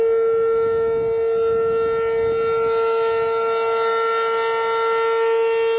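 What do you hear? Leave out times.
ACA P-15 Penetrator electromechanical outdoor warning siren sounding its steady Alert signal: one held tone at a constant pitch, swelling and fading as the rotating horn sweeps toward and away.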